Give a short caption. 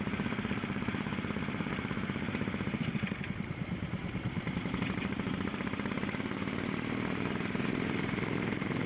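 Small engines of vintage two-wheeled walking tractors running steadily with a fast, even chugging beat as they pull ploughs through the soil.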